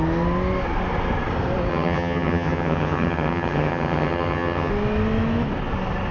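2019 Yamaha MT-07's 689 cc parallel-twin engine, with an aftermarket exhaust, pulling hard under acceleration. Its pitch rises, drops at a gear change about half a second in, and rises again before another shift near the end, over wind rush on the helmet-camera microphone.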